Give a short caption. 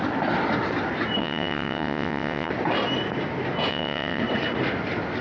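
Freight train of flat wagons loaded with long rails rolling slowly past, with steady rumbling and rattling, irregular clicks of wheels over the track, and several brief high-pitched wheel squeals.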